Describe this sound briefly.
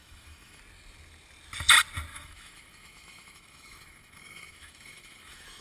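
Dirt bike running faintly as it rides down a gravel road.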